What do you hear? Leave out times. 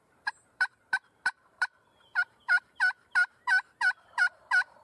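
Turkey yelping.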